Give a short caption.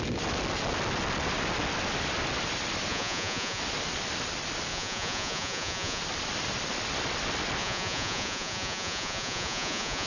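Loud, steady rush of wind buffeting an on-board camera's microphone during a fast mountain-bike ride along a trail, with a few brief knocks.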